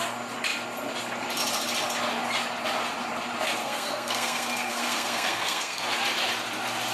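Electric garage door opener running with a steady motor hum as it drives a sectional garage door down, the door's rollers rattling and clicking in the tracks. The door is acting up, which the owner puts down to worn rollers.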